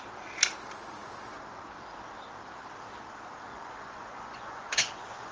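Sharp metallic clicks of a .22 Webley Stingray break-barrel spring air rifle being cocked and reloaded between shots: two clicks close together at the start, and another near the end.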